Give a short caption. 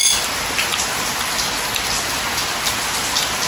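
Steady background hiss with faint scattered ticks.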